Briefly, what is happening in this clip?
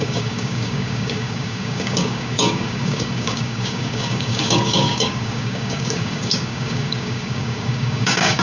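Glutinous rice balls (bilo-bilo) dropped by hand, a few at a time, into a stainless-steel pot of boiling coconut milk: scattered light taps and clinks over a steady low hum.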